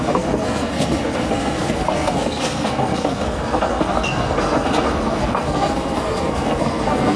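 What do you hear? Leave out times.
Narrow-gauge White Pass & Yukon Route passenger train rolling along the track, heard from aboard: a steady rumble of wheels on rail with scattered clicks and rattles.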